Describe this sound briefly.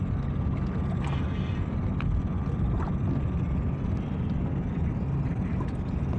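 Fishing boat on open water.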